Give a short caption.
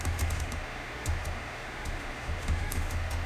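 Typing on a computer keyboard.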